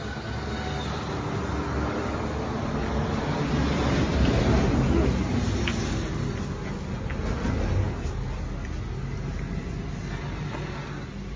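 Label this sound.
traffic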